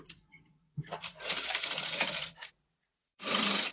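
Industrial single-needle lockstitch sewing machine stitching a collar onto a dress neckline in short runs: a few clicks, a run of about a second and a half, then a shorter run near the end.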